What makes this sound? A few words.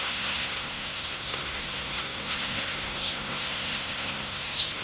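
grilling chicken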